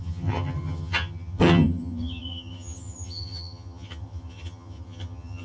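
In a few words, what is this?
grill lid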